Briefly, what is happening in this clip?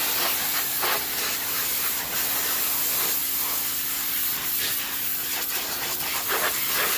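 Pressure washer spraying water onto a truck: a loud, steady hiss of spray with a steady low hum beneath it, the hiss swelling and dipping as the jet moves over the surfaces.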